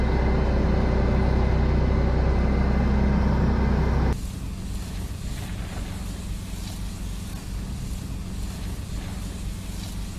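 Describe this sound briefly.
Metal clinks and knocks as a portable spray canister and its lance are handled.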